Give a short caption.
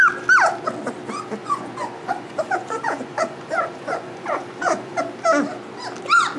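Young Labrador retriever puppies whining and yelping in short, high-pitched cries that rise and fall.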